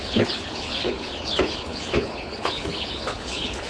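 Small birds chirping faintly, a short falling chirp about every half second.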